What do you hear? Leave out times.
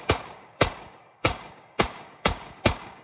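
Taurus GX4 9mm pistol firing about ten shots.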